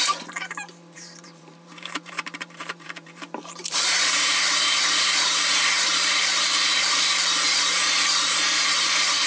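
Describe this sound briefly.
Handheld hair dryer blowing steadily.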